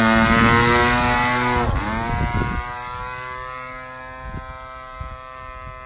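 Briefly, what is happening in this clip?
PAW 1.49 cc model diesel engine running on a hand-launched radio-control model plane.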